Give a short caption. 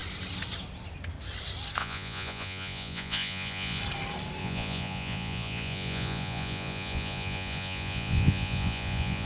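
Small electric motors of a cheap toy RC car whining steadily as it churns through shallow water.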